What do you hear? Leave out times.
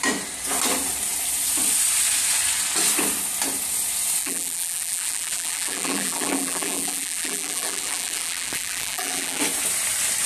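Noodles and scrambled egg frying in a pan over a gas flame, sizzling steadily, with steel tongs clattering and scraping in the pan as the noodles are tossed and stirred.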